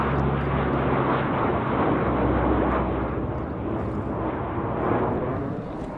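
Airplane flying overhead: a steady engine drone that slowly fades as it passes.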